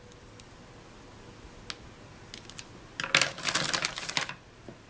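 Plastic Play-Doh toy pieces handled on a tabletop: a few light clicks, then about a second of dense clattering starting about three seconds in.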